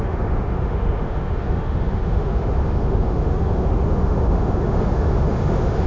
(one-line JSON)
{"date": "2007-01-03 15:18:00", "description": "Waves breaking on the beach in Porto, Portugal, 03/01/2007", "latitude": "41.17", "longitude": "-8.69", "altitude": "3", "timezone": "Europe/Lisbon"}